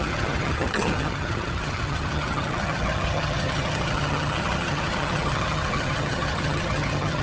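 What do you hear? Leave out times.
Steady low motor-vehicle rumble.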